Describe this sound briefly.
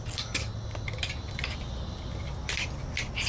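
Collapsible aluminium trekking pole being slid together and folded by hand: a scatter of light, irregular clicks and taps from the metal sections.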